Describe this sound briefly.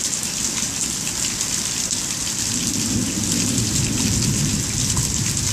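Steady rain hissing down.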